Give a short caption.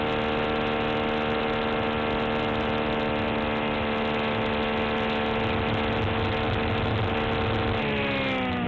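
Onboard sound of a Swift DB4 Toyota Atlantic race car's four-cylinder engine held at high revs, loud and steady over wind rush.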